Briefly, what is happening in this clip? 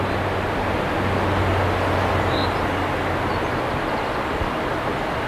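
River water pouring over a low weir and rushing downstream: a steady, unbroken rush.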